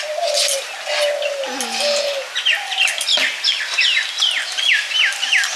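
Birds calling: a quick run of short, falling chirps, about three a second, through the middle, with lower drawn-out notes in the first two seconds.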